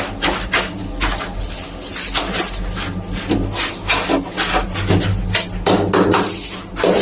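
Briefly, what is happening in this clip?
Ceramic wall tiles being slid and pressed into combed tile adhesive.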